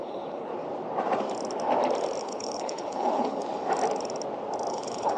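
Spinning fishing reel being worked, with a fast fine ticking from about a second in, over a steady low rushing noise.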